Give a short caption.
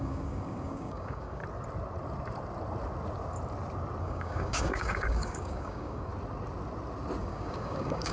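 Steady wind and water noise at the seaside.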